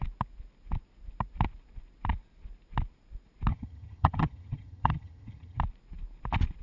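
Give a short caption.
Horse cantering over hard, dry ground.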